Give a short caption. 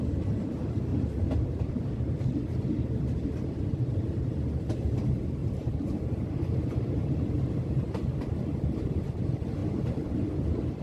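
Thai express passenger train running at speed, heard from an open coach window: a steady low rumble of wheels on rails, with scattered sharp clicks as the wheels pass over rail joints.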